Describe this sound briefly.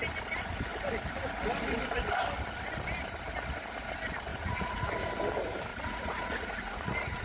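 Forklift engines running at a distance: a low, steady rumble under faint, indistinct voices.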